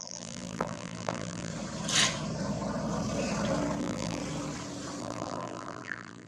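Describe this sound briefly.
Birds chirping in short descending calls while a motor vehicle passes.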